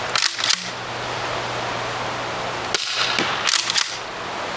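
Umarex T4E HDX CO2-powered less-lethal launcher firing in quick strings of sharp pops: about three in rapid succession near the start, then about four more from about three seconds in.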